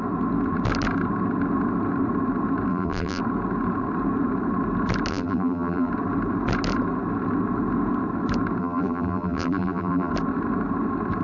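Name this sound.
bicycle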